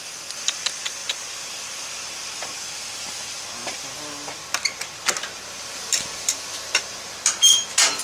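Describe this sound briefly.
Scattered light clicks and knocks from gear being handled at a pickup truck.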